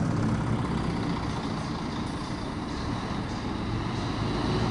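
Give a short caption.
Diesel single-deck buses pulling away and turning, their engines running under load, with the noise of passing street traffic.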